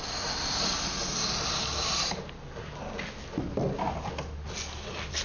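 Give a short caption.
A 45-degree ducting knife slicing through a polyurethane foam duct panel faced with aluminium foil.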